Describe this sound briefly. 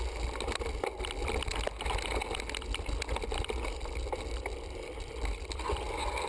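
Mountain bike riding fast along a leaf-covered dirt singletrack, heard from a camera mounted on its handlebar: a steady rumble of wind on the microphone and tyres on the dirt, with frequent knocks and rattles as the bike goes over bumps.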